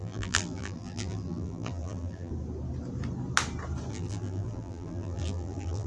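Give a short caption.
Sharp plastic clicks as the snaps at the corners of a flexible fold-flat plastic camp plate are pressed together to fold it into a small dish.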